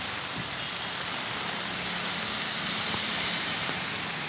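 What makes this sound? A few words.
rain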